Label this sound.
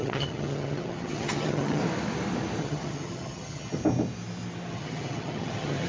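motor vehicle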